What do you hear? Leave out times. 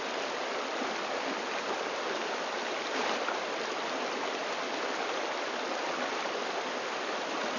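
Shallow rocky stream running and splashing over stones and small spills of white water, a steady, even rush with no change.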